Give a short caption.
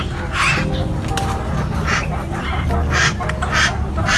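Caged hill mynas calling.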